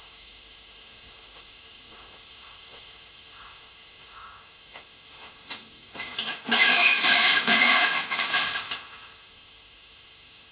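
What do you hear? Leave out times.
Insects calling in a steady, high, even drone.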